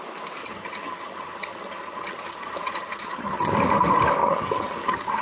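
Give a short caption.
Scuba regulator breathing heard underwater.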